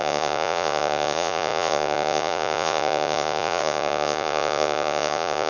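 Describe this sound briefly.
Brother SE600 computerized embroidery machine stitching out a design at steady speed: a fast, even rattle of needle strokes.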